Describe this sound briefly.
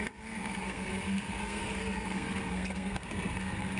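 Rallycross car engine heard from a wing-mounted onboard camera, revving and running hard in a race.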